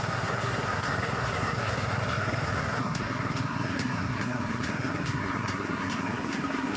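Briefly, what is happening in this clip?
Small petrol engine of a motorised sprayer pump running steadily, pumping disinfectant to the spray hoses.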